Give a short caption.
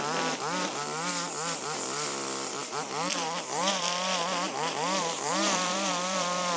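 Husqvarna 542RBS backpack brush cutter's 42 cc two-stroke engine running hard, its pitch rising and falling continuously as the 2.4 mm square nylon line cuts through tall, overgrown grass.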